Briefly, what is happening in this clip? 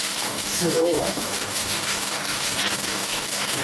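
A hand rubbing dish soap into the wet, matted pile of a shaggy faux-fur rug: a run of soft, uneven rubbing and squishing strokes.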